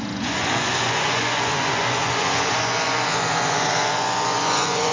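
Engines of modified mud-racing trucks running at full throttle down a dirt track, their pitch rising steadily as they accelerate.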